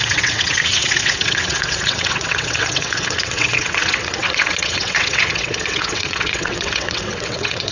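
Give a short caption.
Battered silkworms deep-frying in hot oil in a small pan.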